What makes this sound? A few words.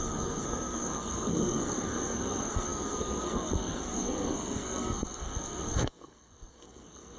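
thunder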